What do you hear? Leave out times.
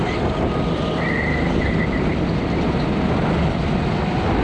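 Sodi SR5 kart's Honda GX200 single-cylinder four-stroke engine running hard on track, its pitch rising and falling as the kart accelerates and slows through corners, with brief tyre squeals now and then.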